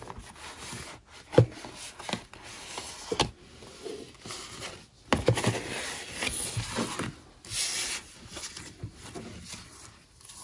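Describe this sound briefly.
Cardboard album packaging and paper inserts being handled: quiet rustling and sliding of card and paper, with a few light taps.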